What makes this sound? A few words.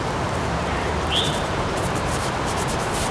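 paintbrush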